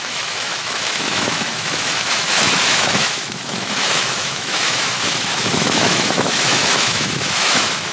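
Gusting wind and rain, a dense rushing noise that swells and eases every second or two.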